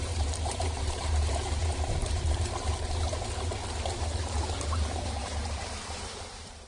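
Water gushing steadily from a pipe outlet and splashing below, with a steady low rumble underneath; it fades out near the end.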